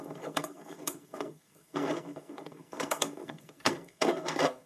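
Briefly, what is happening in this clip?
A plastic loom board and rubber loom bands being handled: irregular rubbing and scraping with several sharp plastic clicks.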